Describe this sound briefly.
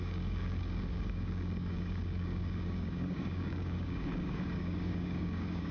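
Single-engine light aircraft's propeller engine running as the plane moves along the airstrip.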